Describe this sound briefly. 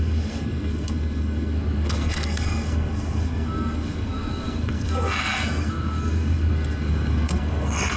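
A vehicle engine idling with a steady low drone.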